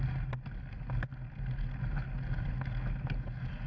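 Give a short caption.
Mountain bike riding along a gravel forest trail, picked up by a camera mounted on the bike: a steady loud rumble of tyres on the rough ground, with scattered knocks and rattles from the bumps.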